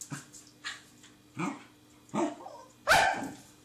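Pembroke Welsh Corgi puppy barking in play: about five short barks in a row, the last one the loudest.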